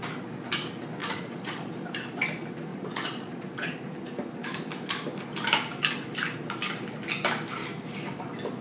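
Golden retriever eating ice cubes: faint, irregular crunches and clinks, about two a second, busiest around the middle.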